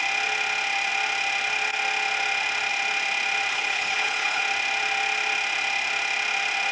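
Film projector running: a steady mechanical whirr with a constant high whine that does not change.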